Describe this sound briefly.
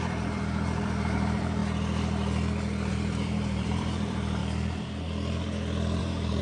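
Tractor diesel engine running steadily under load while pulling a disc harrow through the field, heard close up from the driver's seat.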